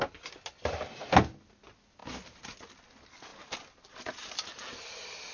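Shrink-wrapped firework packs being handled in a cardboard box: a few knocks and taps, the loudest about one and a half seconds in, then scattered light ticks and a rustling of plastic wrap and cardboard from about four seconds until near the end.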